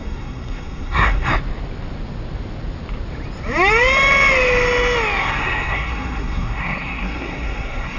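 A small electric motor whine, most likely the model T-45 jet's electric fan motor being throttled up on the ground. The pitch sweeps up quickly about four seconds in, holds, eases off, then holds steady and quieter until near the end. Two short knocks come about a second in.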